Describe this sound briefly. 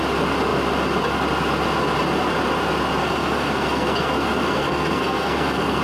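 Railroad motorcar running steadily along the track: constant engine and rolling-wheel noise, broken by a few sharp clicks.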